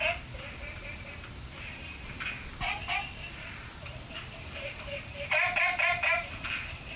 青蛙ㄚ 婆的家, Puli Township - Frog calls
Frog calls
Binaural recordings
Sony PCM D100+ Soundman OKM II